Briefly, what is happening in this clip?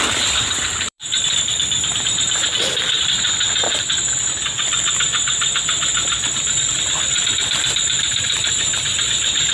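Chorus of tropical insects calling without pause: a constant high whine over a fast, dense pulsing trill.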